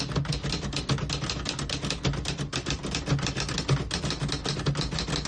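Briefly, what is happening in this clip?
1952 Royal Quiet De Luxe manual portable typewriter being typed on.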